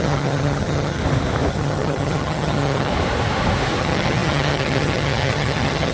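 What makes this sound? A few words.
ocean waves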